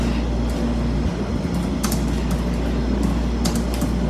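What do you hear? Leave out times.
Scattered light clicks and taps at an irregular pace over a low steady hum.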